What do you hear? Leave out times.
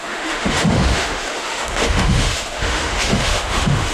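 Wind buffeting the microphone over water slapping and lapping against the hull of a small fishing boat at sea, with a few soft knocks.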